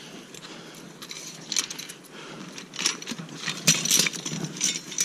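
Steel 330 body-grip beaver trap and its chain clinking and rattling as it is handled, in scattered clinks from about one and a half seconds in that bunch together near the end.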